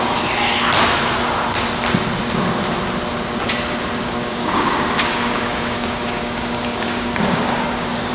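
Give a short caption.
Steady hum of ventilation in a large indoor court.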